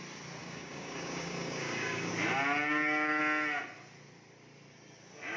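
Young beef cattle mooing: two long moos, the first about two and a half seconds in and lasting over a second, the second starting near the end.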